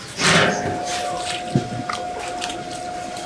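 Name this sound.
dough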